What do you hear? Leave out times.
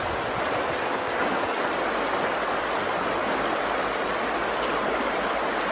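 Shallow river running over rocks: a steady wash of flowing water.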